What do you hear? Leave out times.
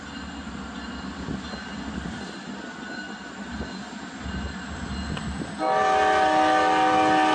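Norfolk Southern GE Dash 9-40CW diesel locomotive's multi-chime air horn sounding the grade-crossing signal as the train approaches the crossing: long, long, short, long, the last blast held longest. Between blasts the diesel engines and the rolling train rumble steadily.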